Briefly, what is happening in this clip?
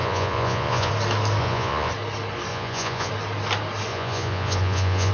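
A small paintbrush brushing and dabbing white paint onto a thin wooden cutout, with faint scratchy strokes and light taps over a steady low hum.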